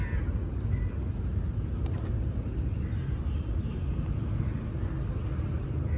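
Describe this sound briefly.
Outdoor bird sound at a feeding flock of feral pigeons.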